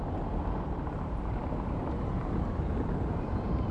Berlin: Vermessungspunkt Friedel- / Pflügerstraße - Klangvermessung Kreuzkölln ::: 18.07.2011 ::: 18:47
Berlin, Germany, 18 July 2011, ~19:00